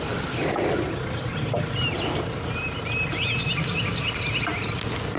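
Birds chirping faintly in the background: a run of short chirps that rise and fall. Over them come a few light clicks and knocks of fishing tackle being handled, the sharpest about four and a half seconds in.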